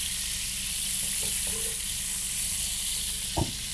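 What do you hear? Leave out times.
Cubes of lamb tail fat and meat sizzling and spattering in hot oil and ghee in a pot, stirred with a silicone spatula that scrapes softly now and then.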